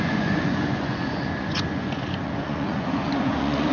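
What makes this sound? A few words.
ambient noise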